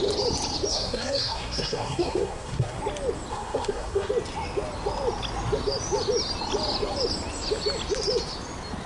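Birds calling: a rapid run of short, low cooing or hooting calls in twos and threes that stops a little before the end, with small birds chirping higher above them.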